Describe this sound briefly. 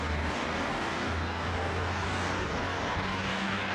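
Motor vehicle on a city street: a low engine hum.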